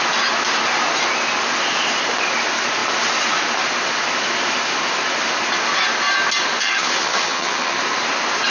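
A few sharp metallic clicks and clinks about two-thirds of the way through, as the parts of a steel shovel tool are handled, over a steady faint room hiss.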